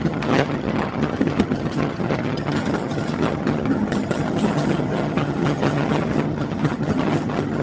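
LMS Hughes Crab 2-6-0 steam locomotive No. 13065 hauling its train at speed, heard from a carriage window: quick exhaust beats mixed with wheels clattering over the rails. The sound turns sharper and brighter for a moment as the train passes under a road bridge about three and a half seconds in.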